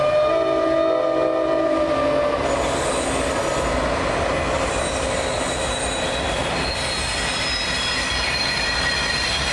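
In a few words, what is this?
freight train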